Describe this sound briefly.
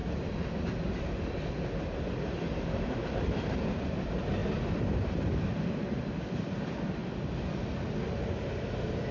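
Freight cars of a mixed manifest train rolling over a steel girder bridge.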